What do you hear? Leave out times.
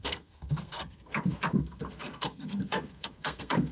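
Irregular clicks, knocks and rattles from inside a Nissan Murano Z51 front door as hands fit the outside handle's opening cable and rod back onto the lock mechanism, plastic parts and rods striking the sheet-metal door, with rustling between the knocks.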